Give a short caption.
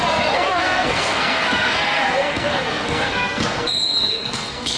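Gym crowd noise during a high school basketball game: many spectators talking and calling out, with a basketball being dribbled and sneakers squeaking on the hardwood court. The sound echoes in a large gymnasium.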